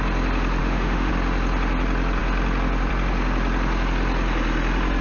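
Kubota L4701 tractor's diesel engine running steadily as it drives through snow on chained tires.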